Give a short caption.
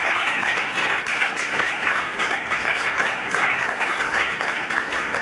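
A small audience applauding.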